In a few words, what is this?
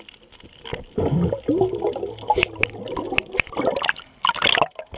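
camera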